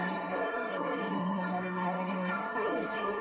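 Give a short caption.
Several church bells swinging and ringing together in a full peal, their strikes overlapping into a dense, continuous clangour of many pitches.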